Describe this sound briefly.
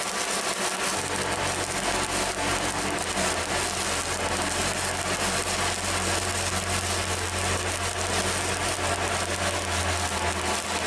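Stick welding arc on steel, the coated electrode burning with a steady crackling sizzle.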